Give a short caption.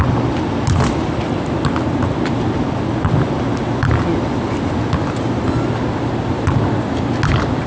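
A soccer ball kicked again and again against a brick wall and trapped on the rebound.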